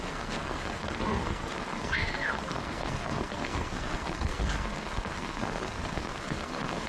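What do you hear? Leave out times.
Heavy rain falling steadily.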